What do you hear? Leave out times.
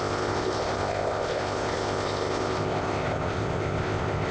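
The two Pratt & Whitney R-1830-92 fourteen-cylinder radial engines of a Consolidated PBY-5A Catalina, running steadily at idle with propellers turning.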